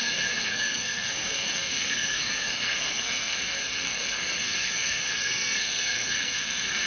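Hydraulic scrap metal baler running: a steady machine hiss with faint high whining tones.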